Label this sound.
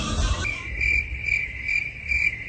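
cricket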